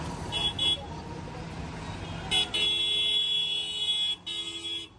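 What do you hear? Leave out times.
Heavy truck engine running as the convoy crawls along.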